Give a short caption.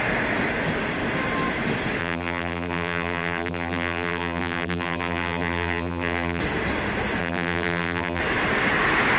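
Passenger coaches rolling past on the rails.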